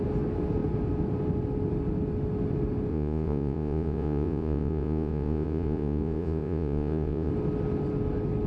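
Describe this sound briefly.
Airbus A319 cabin noise in flight.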